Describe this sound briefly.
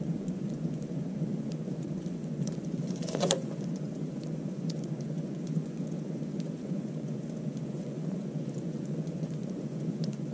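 Wood fire of long logs leaning onto a bed of coals, burning with a steady low rush of flame and scattered sharp crackles.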